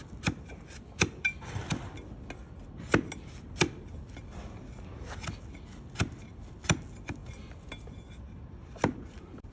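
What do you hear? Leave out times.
Broad flat hoof-trimming blade paring horn off a donkey's hoof on a wooden stool: about a dozen sharp chopping cuts at uneven intervals.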